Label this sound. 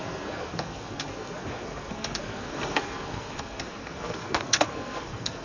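water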